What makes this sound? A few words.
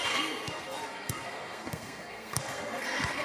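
basketball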